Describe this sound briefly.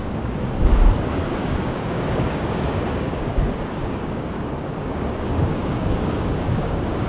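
Sea surf breaking and washing over shoreline rocks: a steady rush of water.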